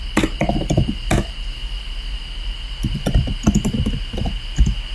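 Typing on a computer keyboard: light, irregular key clicks. A faint steady high-pitched tone runs underneath.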